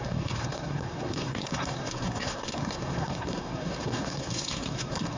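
Irregular small clicks, scrapes and snaps as a broken laptop LCD panel is pried apart along its edge with a utility knife and its metal frame and layers are pulled loose by hand. A steady low hum runs underneath.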